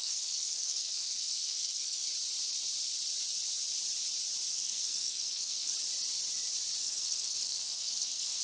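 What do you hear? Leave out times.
Steady, unbroken high-pitched hiss of an insect chorus, with no calls or knocks standing out.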